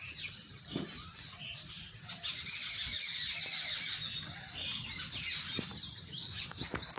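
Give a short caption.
Many small birds chirping and calling continuously, over a steady high-pitched hiss.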